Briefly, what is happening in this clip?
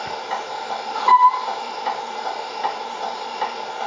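An RC MAN TGX tipper lowering its dump body, with the electric tipping drive and the MFC-03 sound unit's simulated truck engine running together.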